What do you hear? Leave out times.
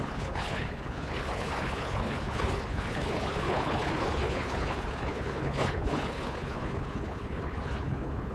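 Small harbour waves lapping and washing against a concrete seawall.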